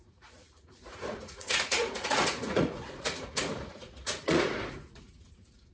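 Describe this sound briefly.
A confetti-filled balloon bursting.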